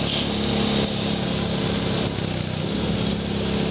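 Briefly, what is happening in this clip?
Single-cylinder ATV engine running steadily under way, with wind noise over the microphone.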